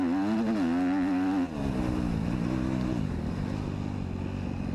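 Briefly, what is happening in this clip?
KTM motocross bike's engine, heard close from the rider's helmet, revving up and dropping back over and over as it accelerates, shifts and rolls off.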